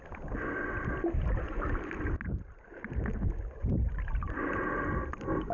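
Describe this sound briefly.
Muffled underwater water noise, heard through a camera's waterproof housing as a snorkeler swims.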